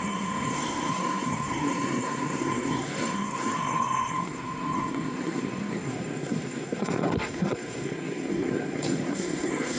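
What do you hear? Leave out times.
Automatic tunnel car wash machinery running, with a steady rush of water spray and hanging cloth strips working over a vehicle.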